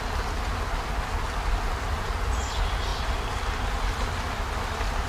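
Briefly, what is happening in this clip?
Steady rain falling, an even hiss.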